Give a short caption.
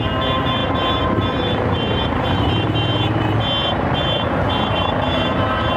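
A large pack of motorcycles and a pickup truck running in a slow procession, a dense engine rumble, with high beeps repeating over it.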